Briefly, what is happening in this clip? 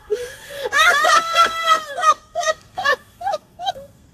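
Two women laughing hard.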